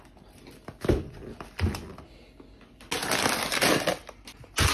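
Grocery packages being handled and set down on a countertop: a couple of light knocks, then plastic packaging rustling and crinkling for about a second and a half, and another knock near the end.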